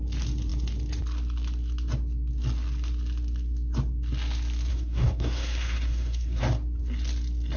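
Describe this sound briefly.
Snow fizz slime being stretched, squished and pressed by hand, giving a run of crackling, tearing pops as the dense, rippy slime pulls apart. A steady low hum runs underneath.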